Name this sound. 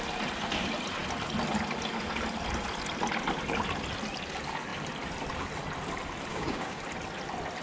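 hose water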